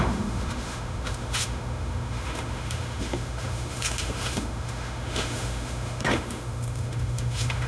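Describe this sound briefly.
A few isolated light knocks and clicks, three of them stronger than the rest, over a faint low steady hum.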